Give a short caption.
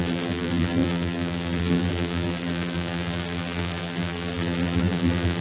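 Steady rain hissing.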